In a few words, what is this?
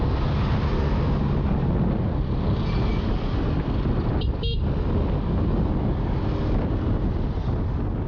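traffic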